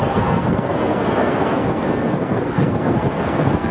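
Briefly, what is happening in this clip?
Strong wind buffeting the microphone: a loud, ragged, rushing noise throughout.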